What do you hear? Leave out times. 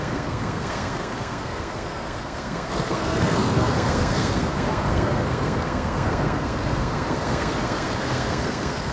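Sea waves breaking and washing over the rocks of a breakwater.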